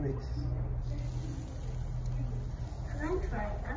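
A steady low rumble runs throughout, with faint talking about half a second in and again near the end.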